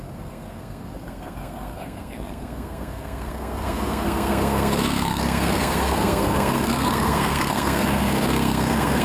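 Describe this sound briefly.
Rental go-kart engines. A kart comes past the trackside.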